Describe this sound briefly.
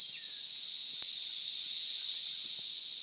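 Massed chorus of periodical cicadas.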